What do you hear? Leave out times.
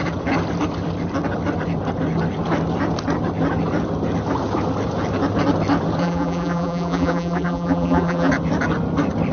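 Mallard ducks quacking repeatedly over the steady low running of a narrowboat engine at idle.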